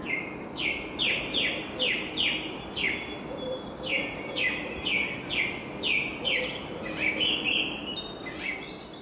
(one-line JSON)
{"title": "Sydenhamm Hill wood - Sydenhamm Hill wood SE26", "date": "2010-04-16 15:52:00", "description": "Recorder during the flypath closure week due to the ash cloud.\nRecorder: Edirol R4 Pro\nMicrophones: Oktava MK-012 in Bluround® setup", "latitude": "51.44", "longitude": "-0.07", "altitude": "92", "timezone": "Europe/London"}